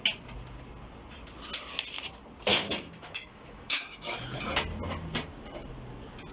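Small metal tools and a thin plate being handled on a steel workbench during marking out: light clinks, taps and scrapes, with about five sharper knocks spread through.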